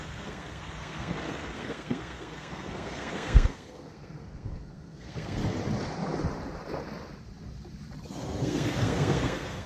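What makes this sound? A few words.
ocean waves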